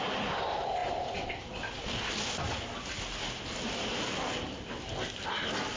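Pigs grunting and moving about in a barn pen as a piglet is picked up, with rustling and a sharp knock a little under two and a half seconds in.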